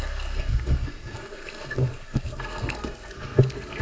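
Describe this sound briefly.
Water sloshing and bubbling close to the microphone of a snorkeler's camera, with irregular clicks and gurgles.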